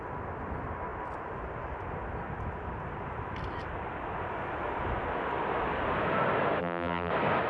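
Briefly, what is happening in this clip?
Airbus A380-841's four Rolls-Royce Trent 970 turbofans on final approach, passing close by.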